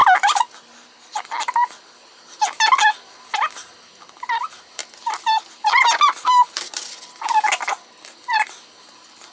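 Short pitched animal calls, about a dozen, each brief and bending in pitch, coming at irregular intervals.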